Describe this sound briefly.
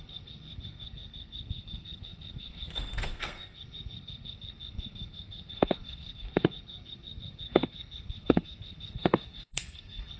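Steady, high-pitched insect chirping, like crickets.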